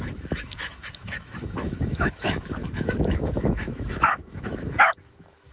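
Small dogs barking and yipping as they play, over heavy rumbling noise on the microphone, with two loud barks near the end before the sound drops away abruptly.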